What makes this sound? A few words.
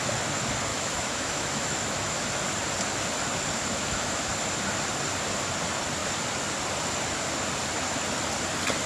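ambience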